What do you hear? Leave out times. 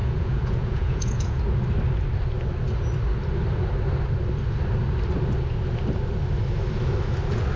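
Wind rushing over a bike-mounted camera's microphone while riding, together with the road bike's tyres rolling on the road.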